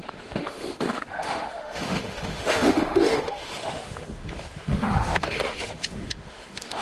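A man's excited wordless shouts and exclamations, in short outbursts every second or so, with a few sharp clicks near the end.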